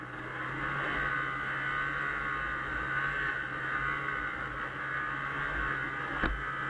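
1996 Arctic Cat Bearcat 340 snowmobile's two-stroke engine running steadily as the sled travels along a trail, with one sharp click about six seconds in.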